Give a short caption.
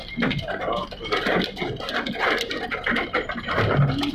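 Rain and hail pelting a car, a dense, irregular patter of sharp ticks over a steady rush.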